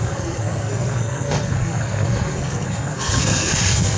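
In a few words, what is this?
engine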